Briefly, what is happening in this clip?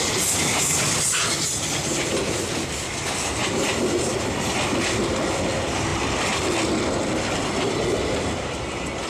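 Px29 narrow-gauge steam locomotive working under steam with rhythmic exhaust beats, growing louder as it approaches and passes close by. Its carriages follow, wheels clattering over the rail joints.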